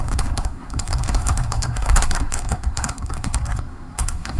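Typing on a computer keyboard: a rapid run of key clicks as a sentence is typed, thinning out near the end.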